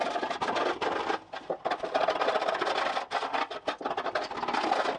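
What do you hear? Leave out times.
Chisel and spatula scraping stripper-softened paint off a Mazda RX-7 FD3S fender: rapid, irregular rasping strokes.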